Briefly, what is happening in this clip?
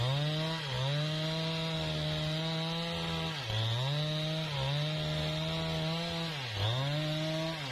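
Husqvarna 395XP two-stroke chainsaw running at high revs under load, its chain cutting through a teak trunk.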